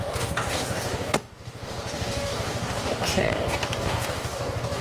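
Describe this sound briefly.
A 2015 Honda Forza 300 scooter's single-cylinder engine idling with a steady, even low pulse, heard on a helmet-mounted mic.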